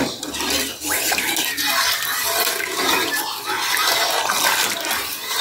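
Wooden spoon stirring sugar into a pot of thin mocotó broth to melt it: faint sloshing of the liquid with light, scattered scrapes and clicks of the spoon against the pot.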